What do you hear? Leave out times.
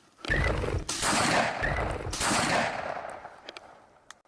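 Shotgun shots at flushed quail.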